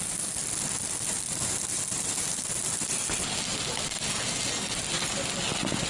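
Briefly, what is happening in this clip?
Whole marinated koral fish sizzling on a charcoal grill, a steady hiss with scattered crackles.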